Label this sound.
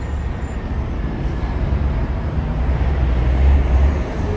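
wind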